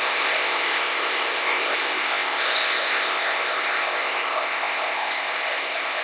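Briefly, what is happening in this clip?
Flat die pellet mill running, its electric motor driving the die and rollers as wood pellets are pressed out.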